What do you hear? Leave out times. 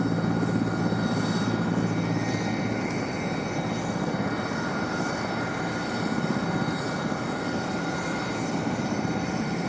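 Mil Mi-8 helicopter's twin turboshaft engines and main rotor running: a low rotor beat under a turbine whine.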